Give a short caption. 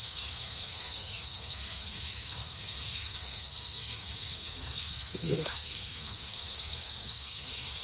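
Insect chorus: a steady, high, rapidly pulsing trill.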